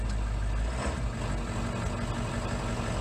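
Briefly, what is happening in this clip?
Ford E450's 7.3-litre Powerstroke turbo-diesel V8 running steadily, heard from inside the cab.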